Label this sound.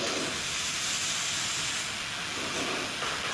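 chalk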